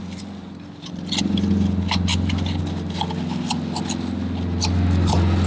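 Scattered clicks and scrapes as a cut-open aircraft oil filter is worked apart by hand, the pleated paper element rubbing and catching against the metal canister. A steady low hum comes in about a second in.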